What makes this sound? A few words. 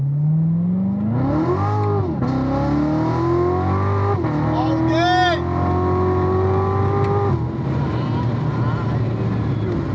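car engine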